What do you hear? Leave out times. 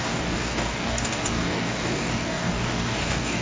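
Sharp computer mouse-button clicks, scattered and some in quick pairs as Workbench drawer icons are double-clicked open, over a steady low hum.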